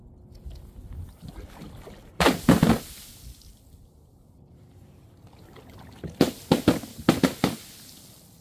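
Water-filled balloons dropped and bursting, with splashes: one splash about two and a half seconds in, then a quick run of five or six splashes a little past the six-second mark.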